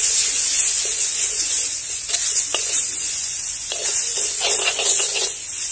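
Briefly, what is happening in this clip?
Tomato masala sizzling in a hot kadai while a steel ladle stirs it and scrapes against the pan.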